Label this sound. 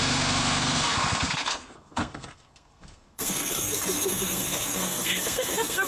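pressure washer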